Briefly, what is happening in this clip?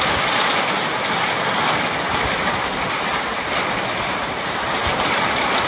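Heavy rain falling in a downpour, a steady even rush of noise.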